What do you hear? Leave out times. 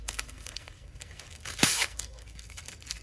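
White foam packaging wrap being torn and pulled apart by hand.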